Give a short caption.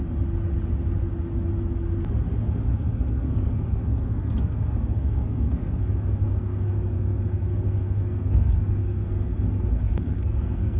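Car driving at road speed heard from inside the cabin: a steady low rumble of tyres and engine with a faint even drone.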